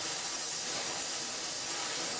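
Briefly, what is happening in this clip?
Welding on a steel water pipe: a steady, even hiss with faint crackling underneath.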